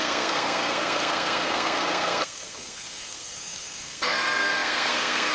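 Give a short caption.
Portable bandsaw mill cutting a cedar log: its gas engine runs steadily under the hiss of the band blade in the wood.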